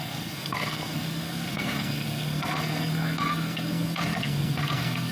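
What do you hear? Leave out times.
Bamboo spatula scraping and knocking against a metal frying pan while fried jengkol slices are pushed out into another pan: an uneven run of clicks and knocks, several of them sharp and loud.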